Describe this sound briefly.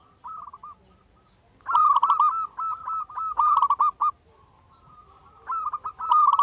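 Zebra dove (perkutut) cooing.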